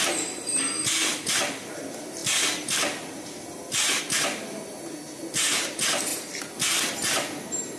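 Table spot welding machine's hand-held gun making spot welds on sheet steel one after another. Each weld gives a pair of short, sharp bursts about half a second apart, repeating roughly every second and a half, about six times.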